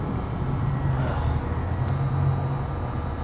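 Steady low background rumble, with a few faint clicks near the start. No elevator machinery is heard running.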